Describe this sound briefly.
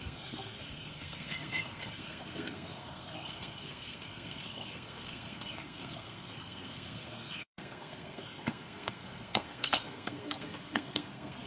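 Chickens clucking in the background over a steady high-pitched hum.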